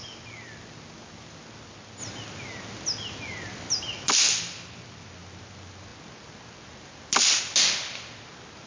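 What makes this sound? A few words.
air rifle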